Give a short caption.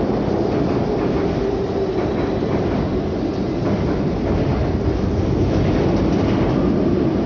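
Tobu 20050-series electric commuter train running past on an elevated viaduct.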